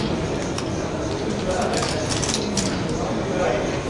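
Poker chips clicking together in quick, irregular clusters as players handle them at the table, over faint background voices.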